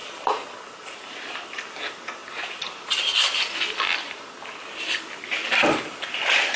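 A person biting and chewing a crunchy apple: scattered crisp crunches and wet chewing, the loudest crunch a little after five seconds in.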